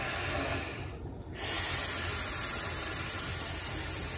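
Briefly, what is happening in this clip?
People hissing a long, steady 'sssss' snake sound with their voices while in cobra pose.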